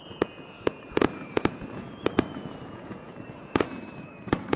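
Fireworks shells bursting in the sky: a quick, irregular run of about ten sharp bangs, some in close pairs.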